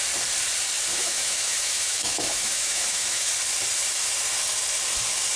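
Beef chunks searing in oil in a stainless steel skillet, giving a steady sizzle, with a single short knock about two seconds in.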